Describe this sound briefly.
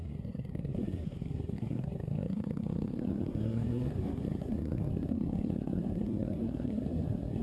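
Motorcycle engine running at road speed, heard from the rider's own bike.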